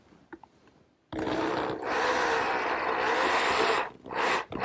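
Electric drill driving a 2½-inch self-drilling wood screw into the end of a pine board. The drill runs steadily for about two and a half seconds, getting louder partway through as the screw bites in, then gives two short bursts as the head is driven home.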